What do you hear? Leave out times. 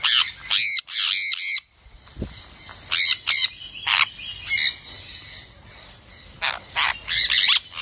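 A flock of sun conures calling: rapid runs of short, high-pitched calls that come thick and fast in bursts, with a few brief lulls.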